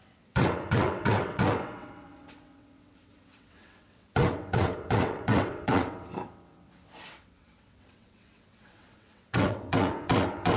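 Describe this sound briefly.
Hammer driving nails into a timber frame.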